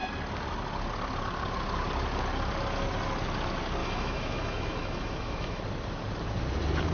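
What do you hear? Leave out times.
Off-road 4x4s driving past one after another, engines running and tyres on the road, louder as each one nears.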